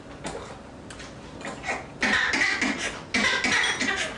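Light clinks of chopsticks and dishes, then about two seconds in an infant starts crying in a run of short, loud bursts.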